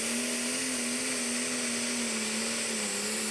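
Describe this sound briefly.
Turbocharged diesel engine of a pro stock pulling tractor at full throttle under heavy load as it drags the sled down the track. Its pitch wavers up and down throughout.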